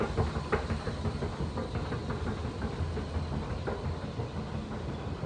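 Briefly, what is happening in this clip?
Long metro-station escalator running: a steady low machine hum.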